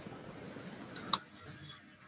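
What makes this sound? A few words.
click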